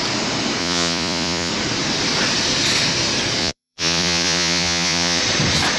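Aerosol can of lubricant spraying onto a car's door hinges and latch in a steady hiss. The sound cuts out briefly just before three and a half seconds in, then the hiss resumes.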